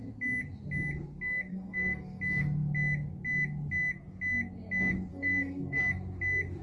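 Toshiba top-loading washing machine's control panel beeping over and over, a short high beep about two and a half times a second: the machine's error alarm, sounding with its cycle lights flashing.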